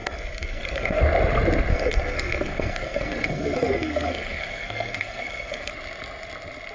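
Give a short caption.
Water sounds heard through an action camera as it goes under the sea.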